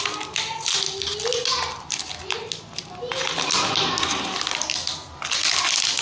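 Candy wrapper crinkling and crackling in irregular bursts as fingers twist and pull it open.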